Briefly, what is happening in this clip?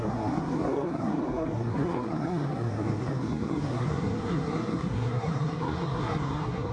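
A pack of dirt modified race cars' V8 engines running hard around the track, many engine notes overlapping and rising and falling.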